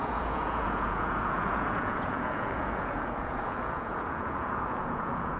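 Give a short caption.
Steady rumble of distant road traffic.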